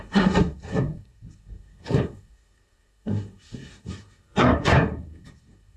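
Old loose wooden boards being laid onto a wooden chest frame and shifted into place, scraping and knocking on the wood in a series of irregular strokes, with the two loudest knocks coming in quick succession about four and a half seconds in.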